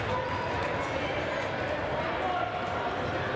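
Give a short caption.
A basketball bouncing on a hardwood gym court during a game, under steady echoing crowd chatter.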